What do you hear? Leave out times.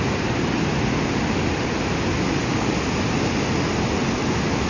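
Muddy mountain river in flood rushing past, a steady unbroken rush of turbulent water.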